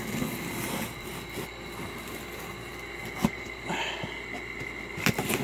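A cardboard shipping box being slit along its taped seams with a knife and shifted around on a bed: scraping and rustling of cardboard with two sharp knocks, about three and a half and five and a half seconds in. Under it runs the steady hum of a room air conditioner.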